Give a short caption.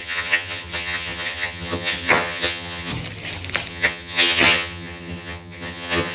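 Plastic bubble wrap crinkling and rustling as a wine bottle is unwrapped from it by hand, with many sharp crackles and a few louder snaps.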